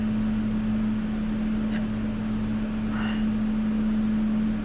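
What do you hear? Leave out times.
A space heater running with a steady low hum.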